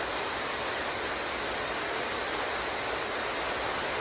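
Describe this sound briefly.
Heavy rain pouring steadily.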